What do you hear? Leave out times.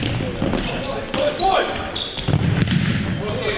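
Futsal game sounds in a sports hall: players' shouts and voices mixed with repeated thuds of the ball being kicked and bouncing on the hard court floor.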